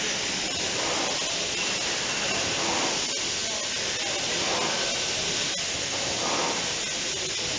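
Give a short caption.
Glass-bottle rinser-filler-capper triblock on a beer bottling line running: a steady hiss of spray and air over a faint, regular machine clatter.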